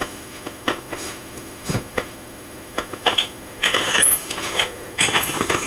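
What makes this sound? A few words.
dough handling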